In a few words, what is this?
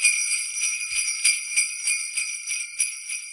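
sleigh bells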